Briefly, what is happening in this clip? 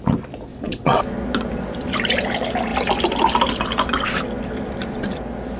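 Water poured from a bottle into a glass mug.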